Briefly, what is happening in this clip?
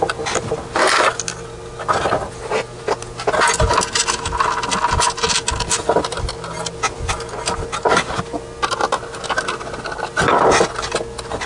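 Irregular small clicks, taps and scrapes of hands handling a sheet-metal oscilloscope chassis and the wiring inside it.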